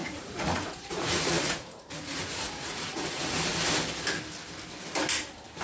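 Clear plastic wrapping rustling and crinkling in several bursts as a white plastic part is lifted out of a cardboard box and unwrapped.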